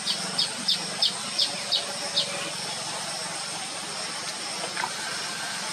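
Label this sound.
bird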